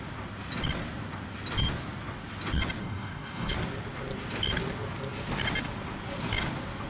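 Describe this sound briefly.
Automatic non-woven D-cut bag making machine running.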